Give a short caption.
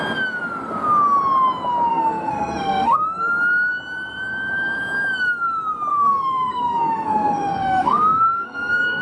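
Emergency vehicle engines running as fire apparatus pull out.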